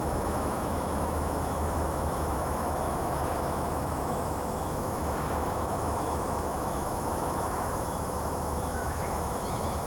仁和步道, Hukou Township - under the high-speed railroads
under high-speed railroads, traffic sound, birds sound, Suona, Zoom H2n MS+XY
Hsinchu County, Taiwan